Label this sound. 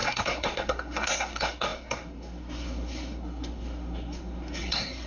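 spoon and bowl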